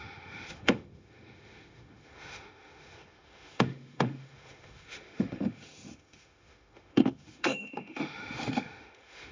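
A string of sharp knocks and clunks as tools and gear are handled around a side-by-side utility vehicle: one about a second in, then a cluster through the second half, with a short metallic clink among them.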